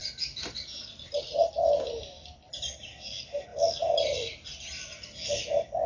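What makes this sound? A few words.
dove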